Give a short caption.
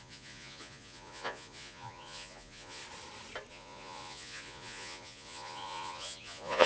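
Screwdriver driving screws into the metal handle brackets of a cast-iron hibachi grill, with clicks and metal-on-metal scraping.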